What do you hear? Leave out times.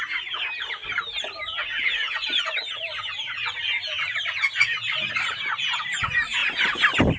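A flock of young ayam kampung super chickens calling constantly while crowding and jostling at feed: a dense chorus of high cheeping with clucks, and a few lower calls.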